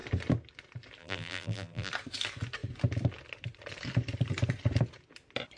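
Scissors cutting open a plastic freezer bag around a frozen block of food, the stiff plastic crinkling and rustling in irregular bursts that die down near the end.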